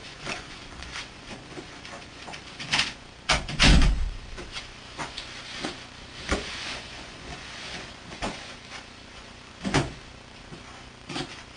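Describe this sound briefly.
Scattered knocks and clunks of a person moving about a small bathroom and pulling a hoodie off over his head.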